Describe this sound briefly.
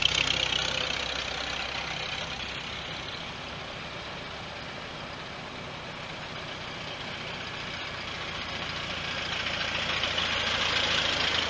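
Engines of a procession of vintage farm tractors running steadily on the road.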